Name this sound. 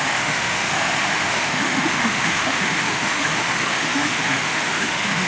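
running water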